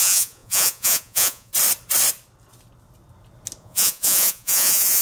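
Aerosol spray can squirting cleaner onto brake caliper slide pins. A long spray runs into the start, then come about five quick squirts, a quiet gap of well over a second, and two more short squirts and a longer spray near the end.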